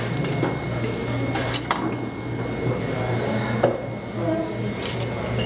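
Metal serving tongs clinking against a glass salad bowl and a ceramic plate while lettuce is picked up: a handful of short, sharp clinks, a pair close together about one and a half seconds in, over a steady low background hum.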